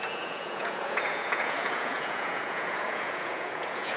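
Table tennis balls clicking off tables and bats at scattered moments, from several matches in a busy sports hall, over a steady din of hall noise.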